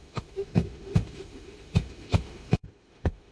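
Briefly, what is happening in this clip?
A short wooden log pounded repeatedly onto loose soil in a seed bed, tamping it firm.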